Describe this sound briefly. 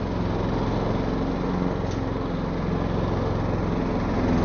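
STIHL RT 5097 ride-on mower running steadily as it drives across grass. Its engine note swells and eases a little over and over as the load changes.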